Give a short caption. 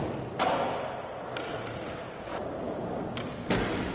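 Skateboard wheels rolling on smooth concrete, broken by repeated sharp pops and slaps of the board as tricks are popped and landed, about a dozen hits spread unevenly through the stretch.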